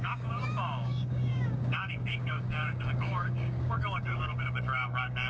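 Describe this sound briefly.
Engine of an open-air park tour train running steadily under load, a constant low drone, with voices over it.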